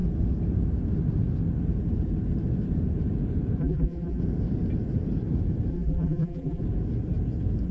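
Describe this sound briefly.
Airbus A320-200's jet engines at takeoff thrust, heard inside the cabin as a steady, loud, deep roar while the airliner leaves the runway and climbs.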